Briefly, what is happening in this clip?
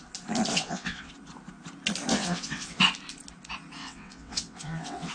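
Pomeranian dogs growling and giving short barks in several bursts.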